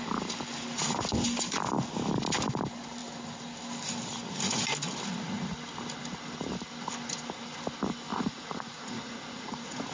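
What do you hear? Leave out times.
Mini Rex rabbit scrabbling in hay and on plastic cage flooring.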